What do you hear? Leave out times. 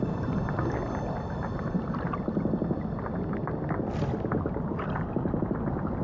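Underwater ambience: a steady low, rumbling water noise scattered with small clicks and crackles.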